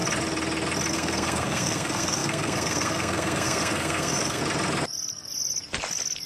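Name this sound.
insects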